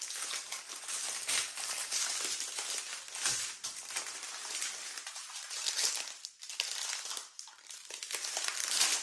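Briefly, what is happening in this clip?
Plastic packaging crinkling as a wrapped bundle of diamond-painting drill bags is opened and the strings of small plastic bags are handled and laid out. The crinkling comes in irregular bursts.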